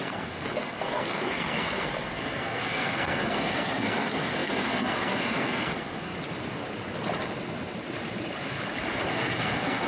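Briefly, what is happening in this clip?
Sea waves washing onto a rocky shore.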